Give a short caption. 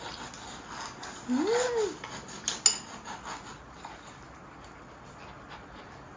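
Knife and fork clinking and scraping on a plate while cheesy French toast is cut.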